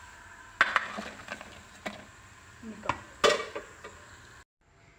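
Metal spoon clinking and scraping against a frying pan and a plate as fried gram-flour pakoras are lifted out of the ghee: several sharp clinks, the loudest about a second in and again about three and a half seconds in, over a steady low hiss that cuts off suddenly near the end.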